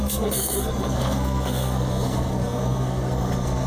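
Airliner's jet engines running at taxi idle, a steady low hum heard inside the passenger cabin, with a couple of brief clicks early on.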